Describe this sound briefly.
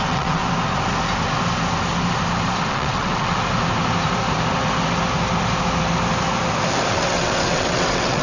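A John Deere combine harvesting soybeans, its engine and threshing machinery running with a steady drone and a few held whining tones.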